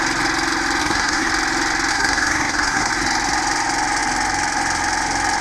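Firman 2600/3100-watt portable petrol generator engine running steadily with the choke off, just after a warm restart on the recoil pull-starter.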